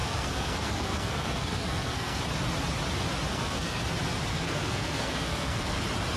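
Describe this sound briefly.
A steady, even rushing noise with a strong low rumble, unbroken throughout.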